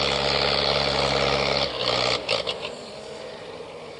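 Tractor engine running steadily while hauling a trailer heavily loaded with sugarcane. About two seconds in the steady engine note drops off and the sound turns quieter, with a few short knocks.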